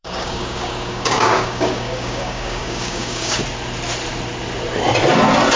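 Kitchen clatter: sharp metal knocks and scrapes, once about a second in and again louder near the end, over a steady low hum.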